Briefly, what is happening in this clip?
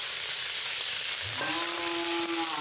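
Pieces of marinated rohu fish frying in hot oil in a pan.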